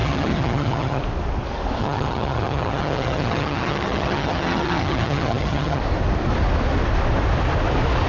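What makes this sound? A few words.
ocean waves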